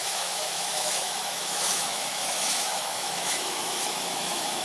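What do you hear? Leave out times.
Steady high hiss of outdoor background.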